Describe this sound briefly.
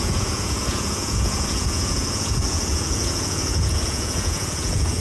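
A steady high-pitched chorus of insects.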